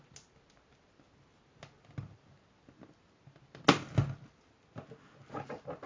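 Hands handling a cardboard shipping box: a few light taps, a loud thump about three and a half seconds in, then a quick run of scratching and rustling on the cardboard.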